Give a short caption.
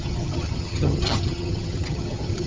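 Steady low hum of a Metro-North passenger train standing at the platform, with a series of short sharp knocks from footsteps on the coach's metal vestibule steps during boarding.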